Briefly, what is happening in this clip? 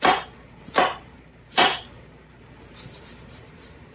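Chef's knife slicing through a large onion and striking a wooden cutting board.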